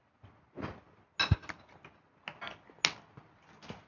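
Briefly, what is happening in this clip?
Scattered clinks and taps of spoons and hands on plates and bowls during a shared meal, with a crackle as a plastic water bottle is handled.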